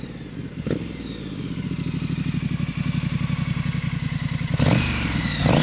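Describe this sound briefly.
Triumph Street Scrambler 900's water-cooled parallel-twin engine, breathing through a Vance & Hines slip-on silencer, growing louder as the bike approaches.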